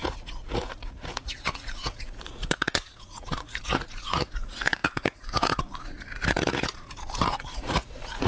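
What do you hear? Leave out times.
Close-up crunching of hard ice being bitten and chewed, starting with a thin icicle-style ice stick: a dense, irregular run of sharp cracks and crackles with no pauses.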